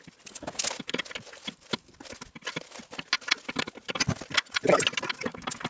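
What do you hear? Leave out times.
Metal engine parts clinking and knocking irregularly as the crankshaft and connecting rod are worked into a small single-cylinder engine's crankcase.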